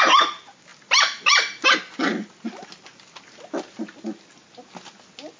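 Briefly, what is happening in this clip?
Puppies yapping.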